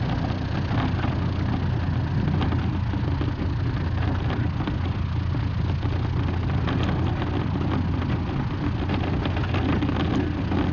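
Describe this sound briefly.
Light single-engine aircraft's piston engine and propeller running steadily, with a steady low drone.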